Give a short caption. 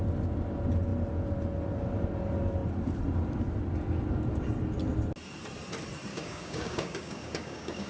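Tour coach driving, its engine and road noise heard from inside the cabin as a loud, steady low rumble.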